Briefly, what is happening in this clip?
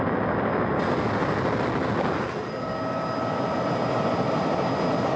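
Helicopter engine and rotor noise heard from inside the cabin in flight.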